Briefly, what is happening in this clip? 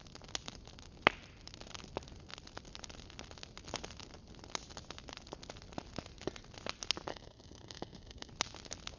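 Irregular crackling: scattered small clicks and pops, a few sharper than the rest, over a low hiss.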